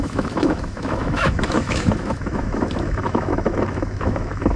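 Wind rumbling on the microphone, with scattered small clicks and rustles throughout.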